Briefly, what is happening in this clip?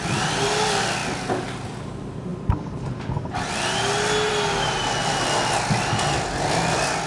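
Electric carving knife running in several bursts as it slices a roast turkey, its whine rising and falling as the blades work through the meat.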